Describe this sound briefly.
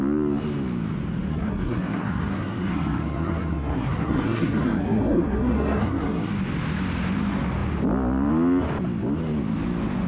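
Dirt bike engine heard from the rider's helmet while racing an arenacross track, revving up and dropping back over and over through the corners and jumps.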